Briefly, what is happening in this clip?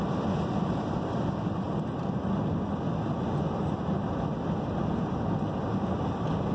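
Steady road noise inside a moving car: a low engine and tyre hum on asphalt, holding an even level.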